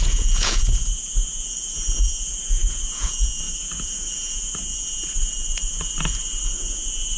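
Steady insect chorus in the forest, several high whining tones that hold without a break, with scattered footsteps and rustling as someone pushes through fern undergrowth.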